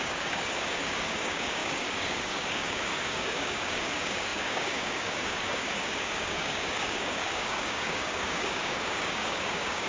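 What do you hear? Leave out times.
Steady rush of a nearby river, with scattered sharp knocks of a hammer on bamboo poles.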